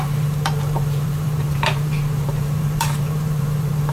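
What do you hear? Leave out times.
Light, irregular clicks and taps of kitchen tongs picking baby corn spears out of a metal bowl and setting them down on a plastic plate, about eight in all.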